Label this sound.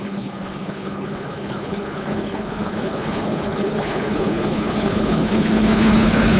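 SUV engine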